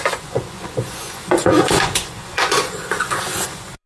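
A few sharp knocks and clatters as an RC boat hull with its brass stuffing tube is handled on a workbench, the loudest a cluster around two seconds in and a single knock just after.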